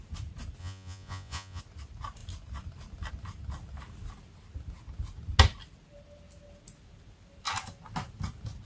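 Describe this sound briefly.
Screwdriver and fingers working on the plastic underside of a laptop: scattered clicks, taps and light scrapes.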